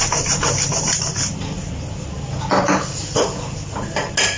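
Hand pepper mill grinding peppercorns with fast rasping strokes, which stop about one and a half seconds in. Three short sharp clicks follow.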